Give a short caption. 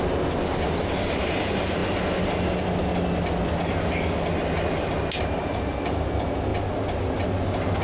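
Inside a highway coach: steady diesel engine drone and road noise as the bus drives, with scattered light clicks in the cabin.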